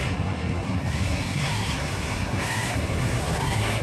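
Kingkong 110GT brushless micro racing quadcopter on RotorX 2535 bullnose props in flight, its motors giving a faint whine that wavers up and down in pitch with the throttle, over a steady low background rumble.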